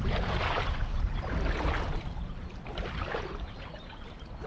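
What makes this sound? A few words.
water splashing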